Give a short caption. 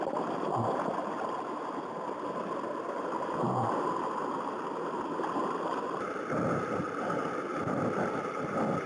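Creek water rushing and gurgling close by.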